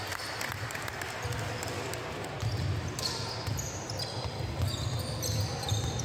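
Basketball game on a wooden sports-hall court: a basketball bouncing as a player dribbles, with players' footfalls and short, high squeaks of trainers on the floor from about two and a half seconds in.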